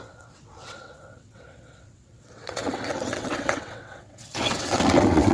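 Hands working loose parking brake cable parts: faint handling noise at first, then a louder, steady rustling and scraping in the last second and a half.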